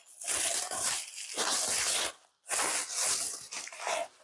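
Packaging being handled and torn open by hand: irregular bursts of crinkling and tearing.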